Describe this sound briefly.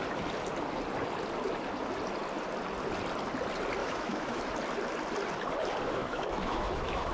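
The silty Paria River flowing fast, running high with spring snowmelt: a steady rush of water.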